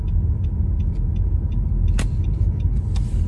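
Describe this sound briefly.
Steady low road and engine rumble inside a car's cabin as it drives slowly.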